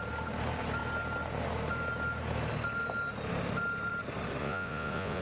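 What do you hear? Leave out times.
Diesel backhoe loader engine running.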